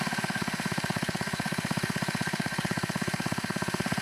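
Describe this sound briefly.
Briggs & Stratton Model 6S single-cylinder flathead engine running steadily.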